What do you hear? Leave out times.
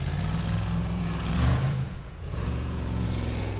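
Formula offroad buggy's engine running hard under throttle as it climbs a steep dirt hill.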